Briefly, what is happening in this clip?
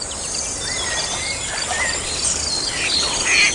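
Outdoor ambience of insects trilling steadily, with birds chirping and calling on and off: short whistles early.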